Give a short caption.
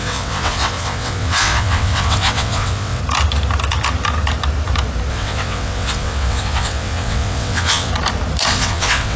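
Plastic parts of a toy garbage truck clicking and clattering as they are handled.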